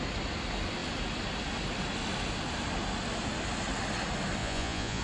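Steady city street traffic noise: cars on a wet road, with an even rush and rumble.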